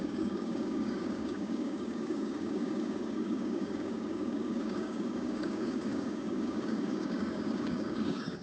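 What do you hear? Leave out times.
Sink faucet running steadily, its stream pouring over long hair and into a stainless steel basin during a rinse.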